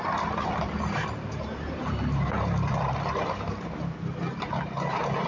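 Plastic toy truck and trailer rolling across tiles, pulled on a string, its plastic wheels and load of plastic animal toys rattling steadily. One sharp click about two and a half seconds in.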